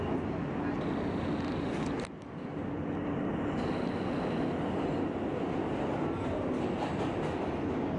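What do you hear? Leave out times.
New York City subway car running, heard from inside the car: a loud, steady rumble and rattle of the train in motion.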